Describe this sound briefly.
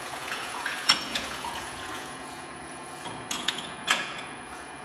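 XRB-16 semi-automatic bottle filler running on a test fill with water: liquid flowing into glass bottles over a steady machine hum, with a few sharp glassy or metal clinks.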